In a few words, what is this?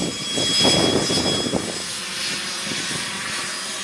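jet engine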